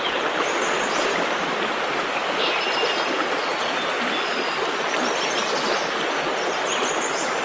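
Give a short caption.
Stream water running steadily, an even rushing.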